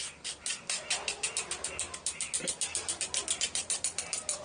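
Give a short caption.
Metal spoon scraping wet chia seeds and beetroot against a fine stainless-steel mesh strainer.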